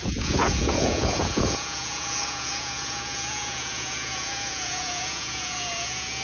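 Rushing water from a garden rock fountain, buffeted by gusts on the microphone, for about two seconds. It then gives way abruptly to a handheld power tool grinding a wet stone slab: a steady motor whine that wavers slightly in pitch over a low hum.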